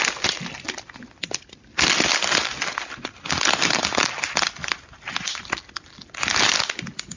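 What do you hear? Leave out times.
Small resealable plastic bags of diamond-painting drills crinkling as they are handled and turned over, in repeated bursts with short pauses between them.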